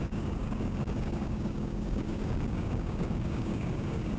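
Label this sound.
motorcycle engine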